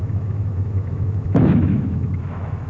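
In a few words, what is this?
artillery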